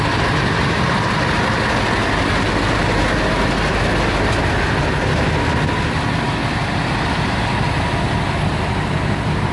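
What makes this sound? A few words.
truck engine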